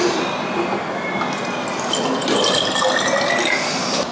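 Water pouring from a kettle into a baby bottle, a soft steady trickle as the bottle fills.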